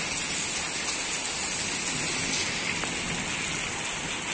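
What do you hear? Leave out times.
Heavy rain falling steadily on a flooded street: an even hiss of drops splashing into standing water.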